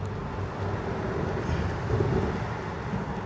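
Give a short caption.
Outdoor background noise of road traffic: a low rumble with hiss.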